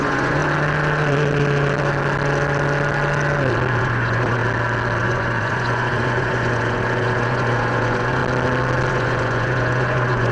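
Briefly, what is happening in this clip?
Motorcycle engine heard from on board while riding.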